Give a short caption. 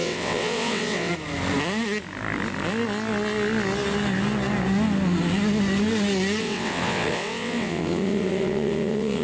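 Motocross dirt bike engines revving hard, pitch rising and falling with the throttle and gear changes.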